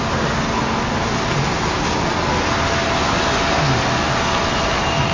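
Busy market street ambience: a steady rumble of nearby motor traffic under general street noise.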